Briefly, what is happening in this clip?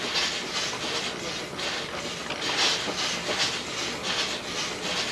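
Portable steam engine running steadily under belt load, driving a threshing drum.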